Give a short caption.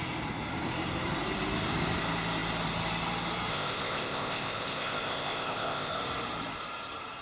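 Lifted Jeep CJ's engine running under load as it drives, its pitch rising and falling with the throttle.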